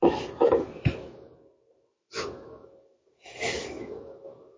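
Arc welder striking several short tack welds on the steel kickstand and frame: five brief bursts of crackling hiss, three in quick succession, then one alone and a longer last one.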